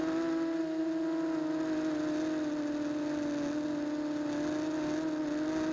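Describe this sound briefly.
ZMR250 racing quadcopter's brushless motors and propellers whining up close from the onboard camera, a steady, loud drone whose pitch rises and dips again and again with throttle changes.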